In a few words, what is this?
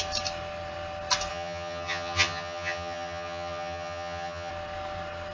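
keyboard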